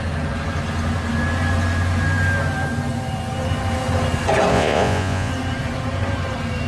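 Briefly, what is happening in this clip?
Diesel engine of a Caterpillar hydraulic excavator running steadily as it works, with a low hum and faint thin tones above it while the boom and arm swing.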